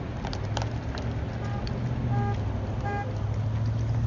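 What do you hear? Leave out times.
Vehicle engine idling with a steady low hum, and short horn beeps.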